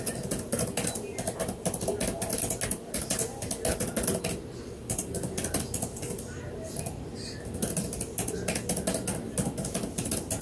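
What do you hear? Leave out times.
Computer keyboard being typed on in quick, uneven runs of keystrokes. The clicks are quiet, over a steady low hum.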